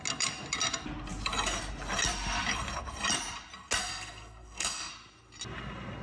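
Several sharp metallic clinks and taps, roughly a second apart, from a steel tool and fittings being handled against a swing bearing ring.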